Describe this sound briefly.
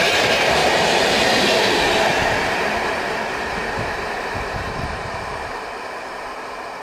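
Passenger coaches rushing past at speed, their wheels running on the rails.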